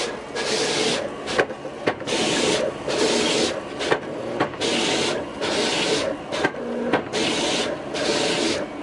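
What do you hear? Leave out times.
Vinyl cutter cutting out fog-light shapes in 3M protection film: its head and feed motors run in a quick series of short start-stop whirring strokes as the blade traces the outlines.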